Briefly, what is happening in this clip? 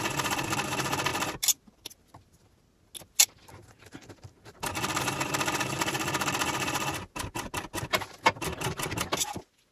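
Techsew 2750 Pro industrial cylinder-arm sewing machine stitching along a bag strap.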